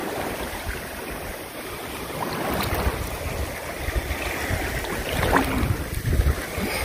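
Shallow seawater lapping and sloshing around a person wading with a phone held just above the surface, with wind buffeting the phone's microphone in low rumbling gusts.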